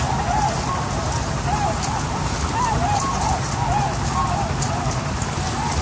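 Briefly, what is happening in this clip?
A flock of wild waterbirds giving many short, overlapping honking calls, over a steady low background rumble.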